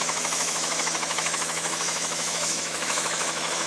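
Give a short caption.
Helicopter idling on the ground, a steady engine hiss and hum with a rapid even beat from the turning rotor.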